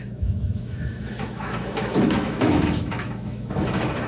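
Steel drawers of a Seville Classics stainless-steel rolling cabinet: two knocks about two seconds in, then about a second of metal sliding on drawer runners, as one drawer is shut and another pulled open.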